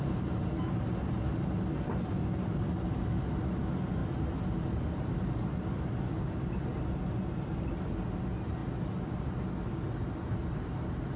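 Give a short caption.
Boeing 747-400 heard from the cabin over the wing during the landing rollout: engines in reverse thrust and the rumble of the rolling jet.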